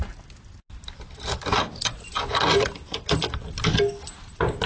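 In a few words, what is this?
keys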